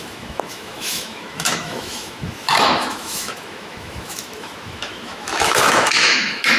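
Plastic bag crinkling and rustling as a projector wrapped in it is lifted and shifted on a desk, with a few light knocks from its metal ceiling-mount bracket. The longest, loudest rustles come about two and a half seconds in and again from about five to six seconds in.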